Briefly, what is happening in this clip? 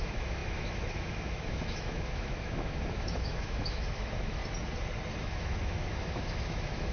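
Interior noise of a Scania CN94UB Omnicity single-deck bus under way: a steady, loud low rumble from the engine and road.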